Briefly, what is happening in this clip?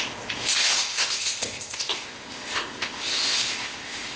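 Lego vertical-spinner combat robot running, its spinning weapon and drive motors whirring, with repeated sharp plastic clacks as the spinner strikes and scatters a Lego set on a concrete floor.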